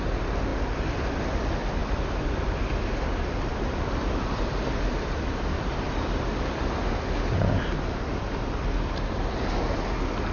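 Steady rushing noise of sea waves washing against a stone breakwater, mixed with wind on the microphone.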